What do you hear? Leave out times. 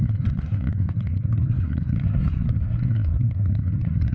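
Steady low rumble of wind buffeting and tyres rolling on a gravel dirt track, heard through a bike-mounted action camera while riding, with frequent small clicks and rattles.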